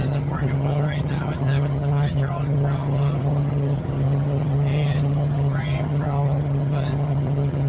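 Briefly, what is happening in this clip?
John Deere 5830 self-propelled forage harvester running steadily under load while chopping corn for silage, heard from inside its cab as a loud, even drone.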